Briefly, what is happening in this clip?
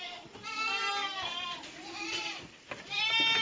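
Several goats bleating again and again, overlapping calls with a wavering pitch.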